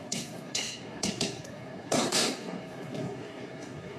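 Metal slotted spoon clinking against a stainless steel cooking pot, a handful of sharp clinks in the first two and a half seconds, the loudest about two seconds in.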